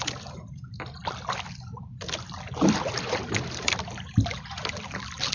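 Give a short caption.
Sea water lapping and dripping at the side of a small outrigger boat in short, irregular splashes, over a low steady hum.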